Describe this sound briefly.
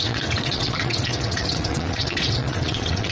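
Oil crackling and sizzling in a wok as sliced garlic and red chillies fry.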